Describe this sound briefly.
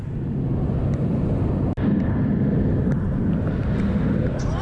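Steady drone of a small propeller plane's engine heard from inside the cabin in flight.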